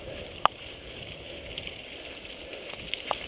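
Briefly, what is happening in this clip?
Mountain bike riding fast down a dirt singletrack: steady rumble of tyres on the trail and wind on the microphone.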